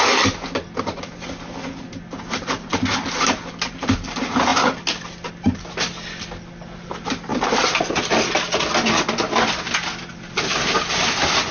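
A cardboard trading-card hobby box being opened and its foil-wrapped card packs lifted out and stacked: rustling and crinkling, with a few sharp taps as packs are set down.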